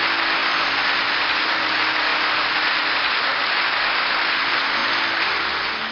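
Crowd applauding steadily, a dense continuous clatter of clapping that fades away near the end.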